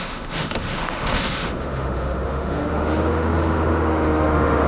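A motor vehicle approaching on the road, its low engine hum and tyre noise growing steadily louder.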